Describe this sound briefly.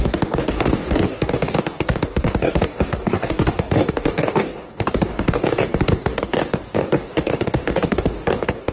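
Enforcer 300-shot bang firework cake firing, a rapid continuous stream of launches and bangs with a few brief gaps.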